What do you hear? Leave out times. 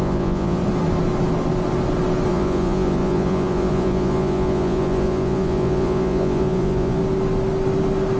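Cab noise of a heavy truck cruising at highway speed.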